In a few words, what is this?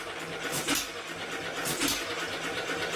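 engine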